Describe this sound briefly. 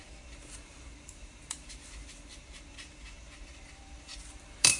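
Paintbrush clinking against a glass water jar.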